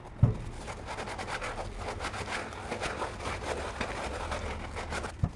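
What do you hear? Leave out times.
A sponge scrubbing the leather of a sneaker in bursts of rubbing strokes with short pauses between them.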